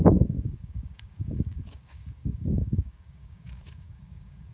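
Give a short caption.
Low rumble on the microphone.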